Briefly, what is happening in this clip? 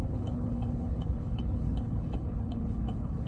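Car interior noise while driving: a steady low rumble of engine and tyres on the road.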